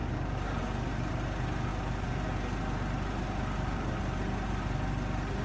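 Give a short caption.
Propane-fuelled Nissan forklift engine idling steadily.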